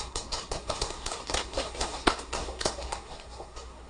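Light applause from a small seated audience: scattered hand claps, several a second, fading out near the end.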